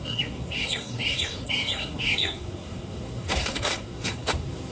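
Small bird chirping: a quick run of about six short calls in the first two and a half seconds, then a few sharp clicks a little later.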